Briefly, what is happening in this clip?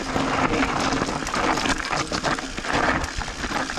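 Trek Slash 8 full-suspension mountain bike descending fast over loose rock and gravel: tyres crunching, with the bike rattling and knocking over the rocks.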